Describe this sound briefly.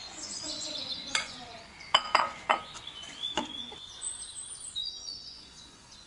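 Wooden pestle knocking into whole star gooseberries in a wooden mortar as they are lightly crushed.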